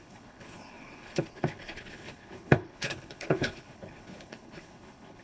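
Light knocks and clicks of sheet metal being handled: a rusty cut-out piece of fender shifted and pressed down onto a new steel patch panel to line it up. There are a handful of separate taps, the loudest a little before the middle.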